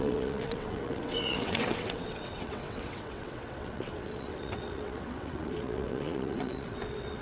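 Scattered short bird chirps, a few brief calls, over a faint steady hum.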